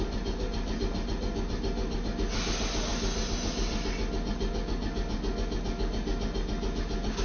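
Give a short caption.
Randen Mobo 621 tram car standing at a station.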